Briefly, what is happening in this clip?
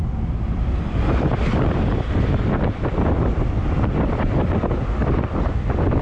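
Steady road and engine noise heard from inside a moving vehicle, with some wind on the microphone.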